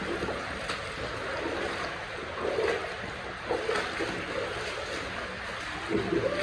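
Steady rush of flowing water, with a few short louder sounds over it, the loudest about six seconds in.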